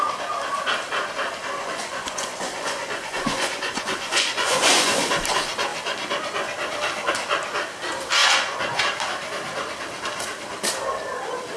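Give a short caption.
Dog panting rapidly with its mouth open, a quick even rhythm of breaths.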